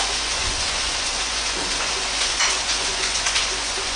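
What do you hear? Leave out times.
Yakisoba noodles frying in a tablespoon of hot oil in a Chinese wok: a steady sizzle.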